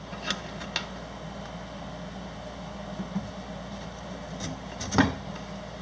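Steady hum of a Frigidaire 6000 BTU air conditioner running, with a few light clicks and a louder knock about five seconds in.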